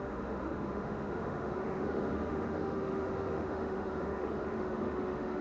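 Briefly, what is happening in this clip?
Cabin sound of a Diamond DA40 light airplane on final approach: the single piston engine and propeller droning steadily with wind noise.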